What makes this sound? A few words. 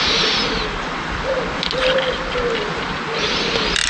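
pigeon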